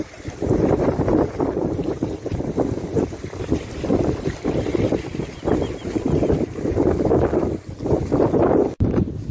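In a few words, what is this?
wind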